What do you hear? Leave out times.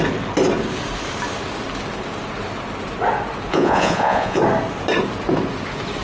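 Steel ladle scraping and knocking in a wok as stir-fried lotus stem is scooped out and onto a plate, with several sharp metal clanks and a light frying sizzle underneath.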